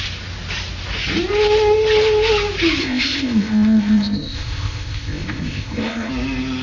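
A man's voice holding long wordless notes: a sustained note that slides down in steps midway, then a lower held note near the end. Rhythmic scratchy strokes run through the first half.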